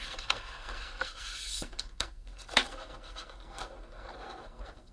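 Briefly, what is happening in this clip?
Clear plastic blister trays crinkling and clicking as an action figure and its parts are handled and lifted out, with a few sharp clicks.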